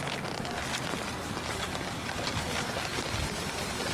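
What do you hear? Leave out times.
Outdoor rushing noise with small crackles, typical of wind and handling rustle on a handheld phone's microphone while walking.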